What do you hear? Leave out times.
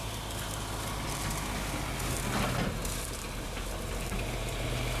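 John Deere 4440 tractor's six-cylinder diesel engine running steadily as it pulls a large chaser bin across stubble.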